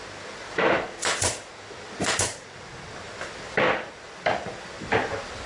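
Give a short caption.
Pneumatic brad nailer firing F20/F30 brad nails into plywood panels: sharp clacks, often two in quick succession, about ten shots in all, between softer knocks of the wooden panels being handled.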